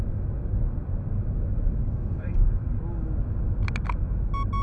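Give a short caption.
Steady low road and engine rumble inside a moving car's cabin.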